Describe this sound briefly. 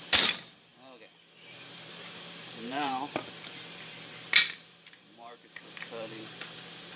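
A heavy hammer striking a glowing steel bar on an anvil.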